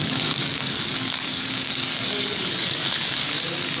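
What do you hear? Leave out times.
Slices of pork belly and marinated beef sizzling on a hot Korean barbecue grill pan: a steady frying hiss, with a couple of light clicks of metal tongs turning the meat.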